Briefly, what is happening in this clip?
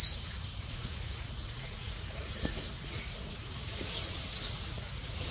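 A bird chirping repeatedly.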